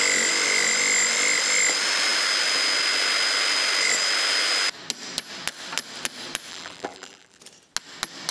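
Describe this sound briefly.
Electric rotary hammer with a chisel bit hammering continuously into an old brick wall, chipping out brick.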